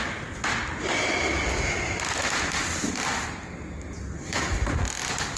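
Footsteps on a refinished hardwood floor: scattered sharp taps, with rustling noise between them.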